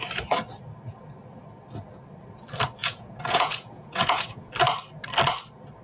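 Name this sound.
knife chopping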